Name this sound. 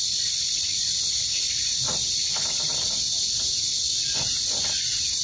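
insects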